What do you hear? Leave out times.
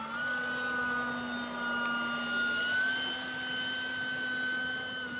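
Radio-controlled Eurofighter model jet flying overhead.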